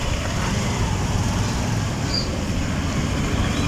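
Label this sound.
motorcycle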